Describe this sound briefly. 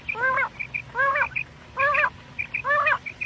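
Quail (batair) calling over and over.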